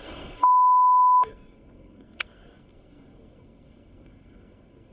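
A censor bleep: one steady, high beep just under a second long, about half a second in, with all other sound cut out while it plays. Just before it, a short rustle of a jacket sleeve brushing the camera.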